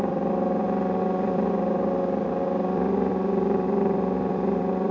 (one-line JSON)
{"title": "Silverstone Circuit, Towcester, UK - day of champions 2013 ... pit lane walkabout ...", "date": "2013-08-29 12:55:00", "description": "day of champions ... silverstone ... pit lane walkabout ... rode lavaliers clipped to hat to ls 11 ...", "latitude": "52.08", "longitude": "-1.02", "altitude": "156", "timezone": "Europe/London"}